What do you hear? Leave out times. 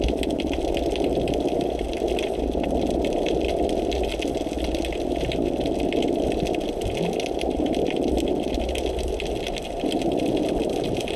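Underwater platform's motor running steadily, heard underwater as a muffled mechanical whir with a low hum beneath, overlaid by a constant fine crackle of small clicks.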